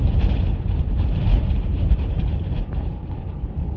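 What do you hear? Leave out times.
Strong gusting wind buffeting the microphone: a heavy low rumble that swells and eases.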